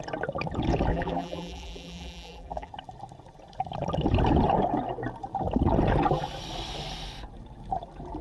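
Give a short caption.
Scuba diver breathing through a regulator underwater.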